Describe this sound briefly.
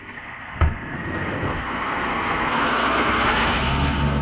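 Passing road traffic.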